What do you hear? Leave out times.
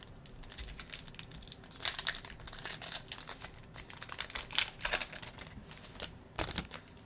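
A foil trading-card pack of 2021 NFL Mosaic being torn open and crinkled in the hands.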